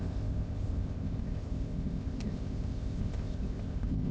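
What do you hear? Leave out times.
De Havilland Beaver ski-plane's engine and propeller running, heard from inside the cabin.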